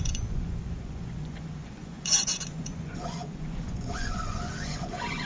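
Spinning reel and rod handling noise while fighting a hooked fish, with a few light clicks at the start and a short, louder burst of rapid clicking about two seconds in.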